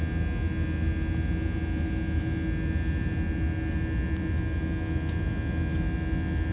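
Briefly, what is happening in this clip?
An Airbus A321's IAE V2500 turbofan engine heard from inside the cabin as the plane climbs out after takeoff. It makes a steady, loud drone: a deep hum with several constant tones over it.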